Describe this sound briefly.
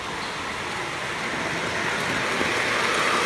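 Model trains rolling along layout track.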